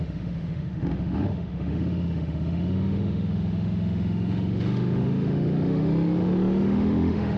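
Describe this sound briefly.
2017 Harley-Davidson Road Glide Special's Milwaukee-Eight 107 V-twin, heard from the rider's seat. It eases off with a few sharp clicks.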